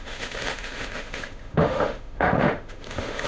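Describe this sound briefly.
Paper wrapping and packing tape being torn and peeled off a parcel by hand. Scattered sharp crinkles and crackles come first.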